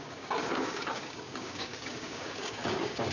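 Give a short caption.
Doves cooing in the bush.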